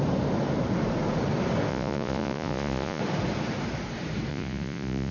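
Surf washing onto a sandy beach, a steady rush of breaking waves with some wind, easing slightly about four seconds in.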